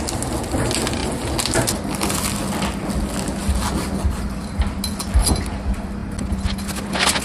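A ladle clinks against a pot of simmering stew. Then a knife slices through crisp air-fried tonkatsu (breaded pork cutlet): the crust crackles and the blade taps against the cutting board, in scattered short clicks.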